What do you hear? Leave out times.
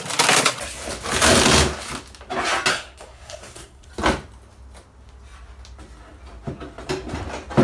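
A taped cardboard box being torn open by hand.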